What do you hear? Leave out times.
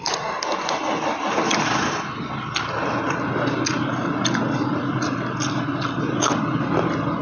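Close-up chewing and crunching of raw leafy vegetables, with scattered crisp clicks from the mouth.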